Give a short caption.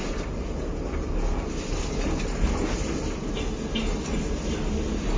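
Passenger train carriage running on the rails, heard from inside: a steady low rumble with a few sharp knocks from the wheels.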